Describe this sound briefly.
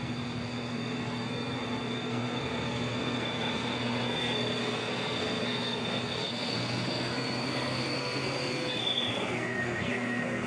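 A SANY excavator and a Mitsubishi dump truck running with a steady low engine hum while soil is loaded into the truck.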